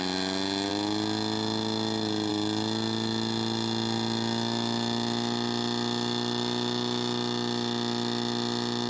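Portable fire pump's petrol engine revving up at the start, then running steadily at high revs while it pumps water into the hoses, with a slight dip about one and a half seconds in and a small rise near the end.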